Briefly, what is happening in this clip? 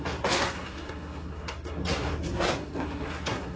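A boat's engine running steadily under irregular clanks and knocks of metal trays and frozen skipjack tuna being handled and dropped into the fish hold.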